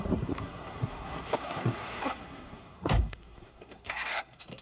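Wind and handling noise on the microphone as someone climbs into the Subaru Impreza WRX STI, then a single heavy thump of the driver's door shutting about three seconds in, followed by light rustling and clicks inside the cabin.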